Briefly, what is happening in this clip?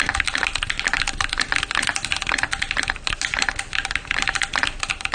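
Keychron Q1 aluminium mechanical keyboard with stock plate and case foam, factory-lubed Gateron Pro Red linear switches and OSA double-shot PBT keycaps, typed on fast and continuously.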